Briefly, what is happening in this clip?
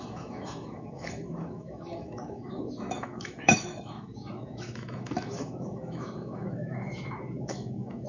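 Metal spoon and fork clinking and scraping against a plate while eating, with many light clicks and three sharper clinks.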